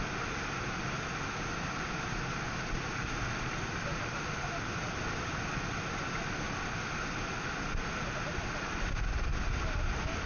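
A small mountain stream cascade rushes steadily down a smooth rock chute. There is a sharp knock about seven and a half seconds in, and a low rumbling near the end.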